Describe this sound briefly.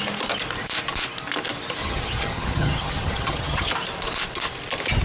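Thin wooden shingles clicking and knocking as they are handled and set in place on a wooden roof, in irregular light taps.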